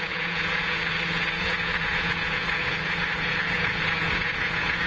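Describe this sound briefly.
F550 hexacopter's six electric motors and propellers buzzing steadily in flight, heard up close from the camera on the frame. The pitch of the hum shifts a little now and then, over a steady high whine.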